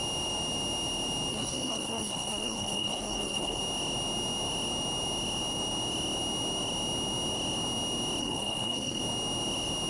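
Cessna 172's engine and propeller running steadily at full takeoff power during the lift-off and initial climb, heard from the cockpit, with a steady high whine over the drone.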